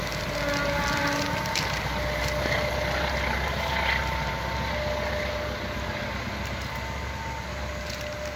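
Low rumble of a passenger train running over a railway bridge, slowly fading as the last carriage moves away. The speaker calls it a rather scary rumble that goes away once the train has passed.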